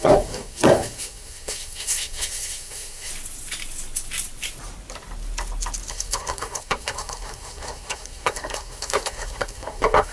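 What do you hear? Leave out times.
Hands handling a homemade steel clamp and metal pipe fittings: scattered light clicks, taps and scrapes of metal parts.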